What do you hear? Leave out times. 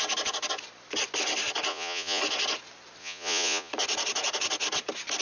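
Greebel coloured pencil scratching on sketchbook paper in rapid short shading strokes.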